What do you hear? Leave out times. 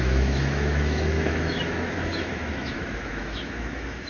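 A motor vehicle driving past.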